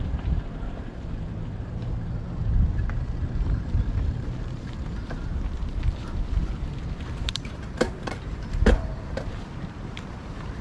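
Bicycle being ridden, with a steady low rumble of rolling and wind on the microphone, and a run of sharp clicks and rattles between about seven and a half and nine and a half seconds in.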